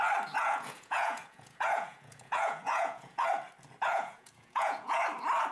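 Barking: a steady run of short, sharp barks, about two a second.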